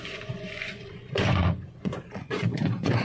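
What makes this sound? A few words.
car door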